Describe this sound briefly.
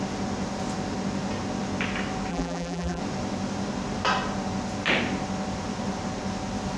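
Snooker balls clicking.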